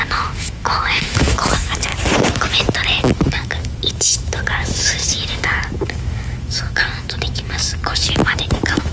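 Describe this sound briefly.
A woman whispering and talking softly, with scattered light clicks and rustles over a steady low hum.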